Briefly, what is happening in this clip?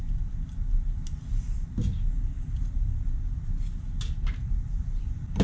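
Workbench handling noise: a low steady rumble with a few light clicks.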